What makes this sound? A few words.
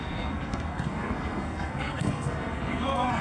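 whistle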